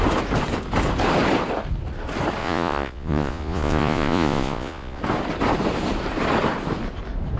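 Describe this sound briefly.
Downhill skiing: wind rushing over the microphone together with the scrape and hiss of skis on hard, wind-packed snow.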